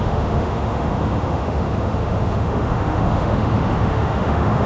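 Steady low outdoor rumble with faint, scattered bird chirps.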